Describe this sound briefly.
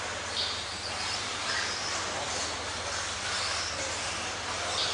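Several radio-controlled 2WD buggies racing on a dirt track: a steady wash of motor and tyre noise.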